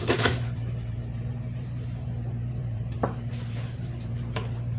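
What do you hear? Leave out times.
A steady low hum.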